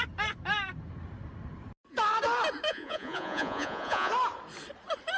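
A person laughs in quick repeated bursts over the low rumble of a moving car. The sound cuts off sharply and is followed by a woman talking, mixed with more laughter.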